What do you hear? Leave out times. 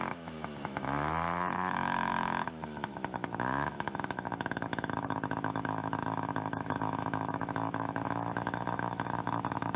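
Babetta 210 moped's 50 cc two-stroke single-cylinder engine running through an Akrapovič silencer, heard close to the exhaust outlet. It idles.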